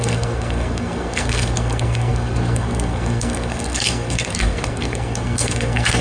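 Small sharp clicks and rustles of hands working a metal clasp and ring on a handbag strap, turning into a quick run of louder clicks about five and a half seconds in, over a steady low hum.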